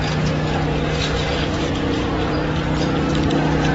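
A steady low hum holding one pitch, over faint background noise.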